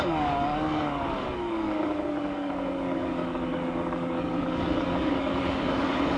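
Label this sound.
ATV engine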